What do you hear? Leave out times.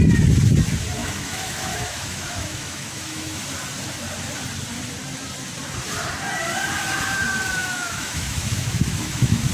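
Wind blowing.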